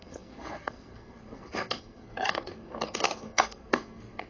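Small flat steel wrench clicking and scraping on a chainsaw's bar nut as the nut is worked loose: a string of short, irregular metallic clicks.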